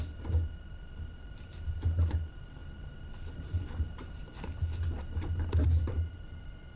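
Hand-spun plastic pinwheel rotor of a homemade wind generator turning, with an uneven low rumble and scattered light clicks and knocks; the loudest knock comes about five and a half seconds in.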